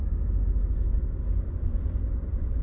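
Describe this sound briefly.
Scania truck's diesel engine running steadily at low speed, heard from inside the cab as it rolls slowly.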